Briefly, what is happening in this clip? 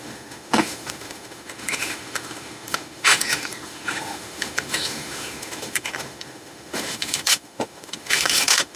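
Scattered metal clicks and clinks of a car starter motor being taken apart by hand: a socket wrench on the housing bolts, and small bolts, nuts and washers set down.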